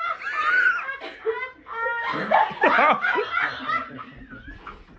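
A person laughing hard, on and off, in high-pitched fits.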